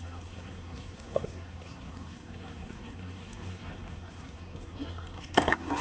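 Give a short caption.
A hard plastic toy truck being handled and moved on a tile floor.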